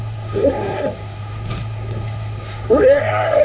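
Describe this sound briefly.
Spotted hyena calling with rising-and-falling whines.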